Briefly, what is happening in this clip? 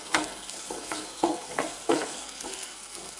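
Mushroom and onion fry with grated coconut sizzling in a stainless steel pan as a wooden spatula stirs and scrapes through it, with a few sharp knocks of the spatula against the pan. The mix is cooking down to dry off its last water.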